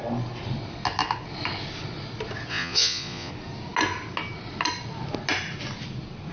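A series of sharp metallic clicks and clinks, the loudest near the middle: a tin can being set down on a ceramic plate and a handheld manual can opener being fitted and clamped onto the can's rim.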